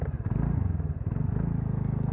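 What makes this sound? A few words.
scooter engine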